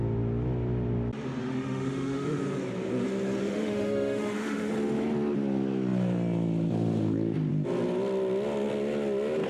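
Quad (ATV) engines running hard, their pitch rising and falling with the throttle. The sound changes abruptly about a second in and again about seven and a half seconds in.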